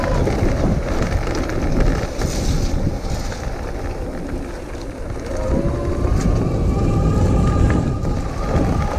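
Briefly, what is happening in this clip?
Rear 48V 1000W hub motor of an e-bike whining under throttle.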